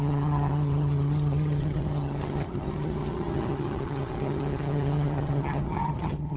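Car engine under hard acceleration, heard from inside the cabin. Its note rises over the first two seconds, then holds lower and drops off about five and a half seconds in, with brief tire squeal through the cone turns.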